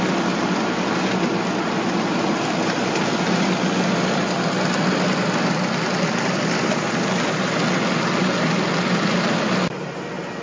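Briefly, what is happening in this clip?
Pattenden Falcon self-propelled apple harvester running, its engine and pickup conveyors making a steady mechanical noise.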